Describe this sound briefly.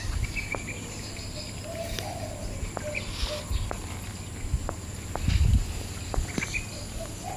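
Outdoor ambience: brief high bird chirps and scattered sharp ticks over a steady high insect drone.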